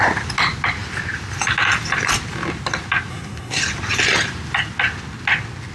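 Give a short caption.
Wiping paint off the plastic mixing lid of a watercolour paint box.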